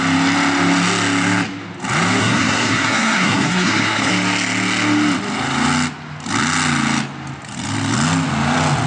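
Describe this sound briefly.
Roughneck monster truck's engine revving up and down again and again at full, loud power, broken by several short sudden drops in the sound.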